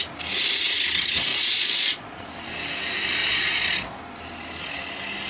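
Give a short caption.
A gouge cutting a spinning red oak blank on a wood lathe, shaping its outside. About ten short cuts come in quick succession.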